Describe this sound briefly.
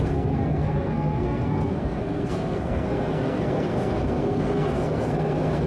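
Vintage wooden-bodied tram running along its rails, heard from inside the car: a steady running rumble with a low hum.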